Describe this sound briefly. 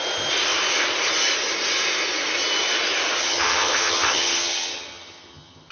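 Cordless drill with a long bit boring down into a log.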